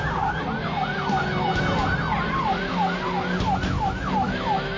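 Police car siren in a fast yelp: rapid falling sweeps, about four a second, with engine and road noise beneath during a pursuit.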